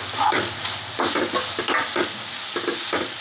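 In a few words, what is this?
spatula stirring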